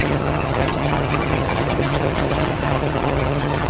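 Truck cab interior while driving over a broken, rough road: the engine running steadily under road noise, with scattered knocks and rattles from the cab over the bumps.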